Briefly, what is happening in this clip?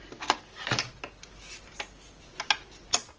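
Plastic housing of an electric grass trimmer being pried apart with a screwdriver: irregular sharp clicks and knocks of plastic catches and tool against plastic.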